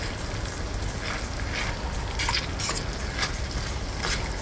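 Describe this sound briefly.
Bacon sizzling as it fries in a small camp pot over a Solo Stove Lite wood-burning stove, stirred by hand, with scattered sharp clicks over a steady sizzle.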